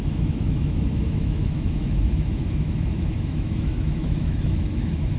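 Steady low cabin rumble of an Airbus A380-861 taxiing, its Engine Alliance GP7200 engines running at low power, heard from a window seat inside the cabin, with a faint steady hum under the rumble.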